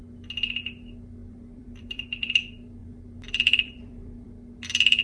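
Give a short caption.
Wooden frog guiro.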